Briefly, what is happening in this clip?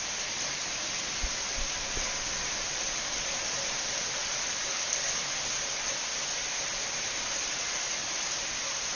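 Heavy thunderstorm rain pouring steadily, an even hiss.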